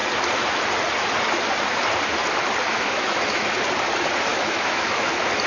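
Stream water flowing, a steady rush with no break or change.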